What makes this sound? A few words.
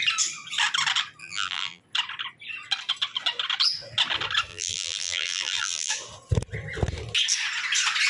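budgie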